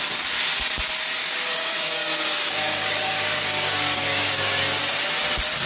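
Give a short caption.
Handheld power grinder running against steel, grinding down rough welds on a car's floor pan: a steady motor whine over a grinding hiss.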